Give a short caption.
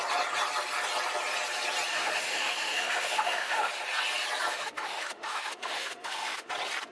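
Plasma cutter arc hissing as a Cut50L torch cuts sheet metal.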